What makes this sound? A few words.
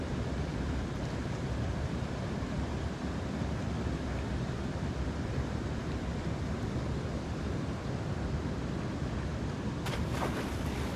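river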